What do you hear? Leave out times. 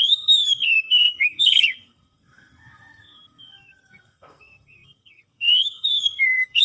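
Male Oriental magpie-robin singing.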